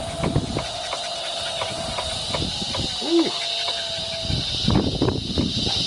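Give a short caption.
Electric wheelchair drive motor whining steadily as the chair rolls along a path, its pitch wavering slightly with speed, with small knocks and rattles from the ride.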